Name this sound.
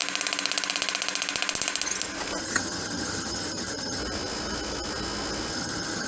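wheel hub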